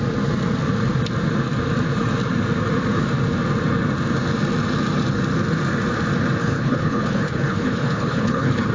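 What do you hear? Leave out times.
Pellet grill's combustion fan and fire at high heat running as a loud, steady hum, with a few faint steady tones above it.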